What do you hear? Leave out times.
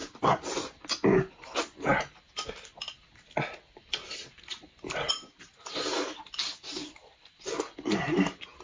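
Close-up eating noises: sucking and slurping at boiled crayfish shells, with chewing, in short irregular bursts.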